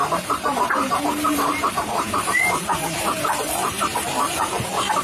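Chukar partridge calling: a fast, continuous run of short clucking "chuck" notes.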